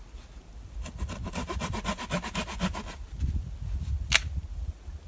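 Dry sticks being handled and broken while a shelter wall is built: a fast crackling rasp for about two seconds, then dull thumps and a sharp snap.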